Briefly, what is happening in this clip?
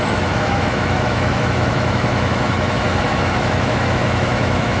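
Heavy asphalt paving machinery running steadily: a constant diesel engine rumble under a broad hiss. A thin steady whine comes up in the latter part.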